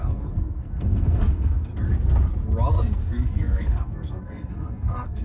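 Steady low road and tyre rumble inside the cabin of a moving Tesla Model Y electric car, with no engine sound. Short bits of indistinct talk come through over it.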